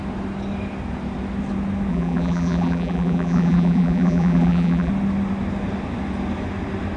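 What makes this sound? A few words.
electric train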